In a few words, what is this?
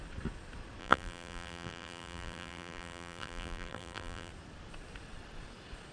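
waves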